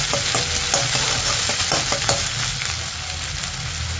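Chopped onion sizzling in hot mustard oil in an aluminium kadhai, stirred with a wooden spatula that clicks and scrapes against the pan for the first two seconds or so. After that the sizzle goes on alone, slowly getting quieter.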